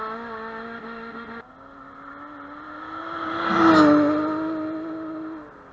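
Rally car passing at speed: the engine note grows to its loudest about three and a half seconds in, drops in pitch as the car goes by, then fades away. The tail of a previous car's engine dies away at the start.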